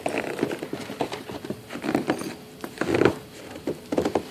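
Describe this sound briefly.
Footsteps crunching in snow.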